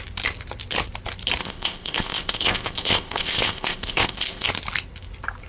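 Rapid, irregular tapping and clicking on a glass perfume bottle and its cap as they are handled, with the cap coming off. It stops a little after four and a half seconds in.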